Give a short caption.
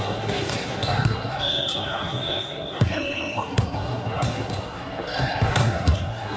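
A volleyball thudding on a hardwood sports-hall floor several times, with sneakers squeaking on the court and players' voices echoing in the large hall.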